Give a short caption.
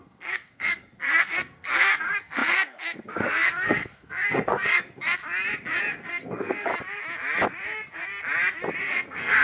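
A flock of common cranes calling in flight, many birds trumpeting over one another in a dense, continuous chorus.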